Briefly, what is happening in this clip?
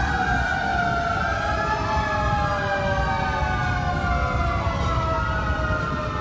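Several fire truck sirens sounding at once: some wind slowly down in pitch throughout, while another repeatedly rises and falls, over a low rumble.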